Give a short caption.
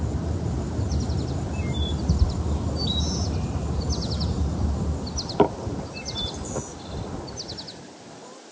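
Outdoor ambience: birds chirping and trilling in short calls throughout, over a thin steady high insect drone.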